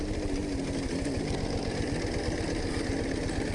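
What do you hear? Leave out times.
Ural sidecar motorcycle's flat-twin engine running under load while riding over rough grass, with a constant rumble of travel.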